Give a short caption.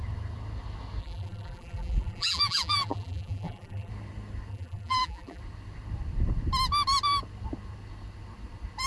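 Rubber toy chicken squeaking as a puppy chews on it: bouts of short, high squeaks, a few at a time in quick succession.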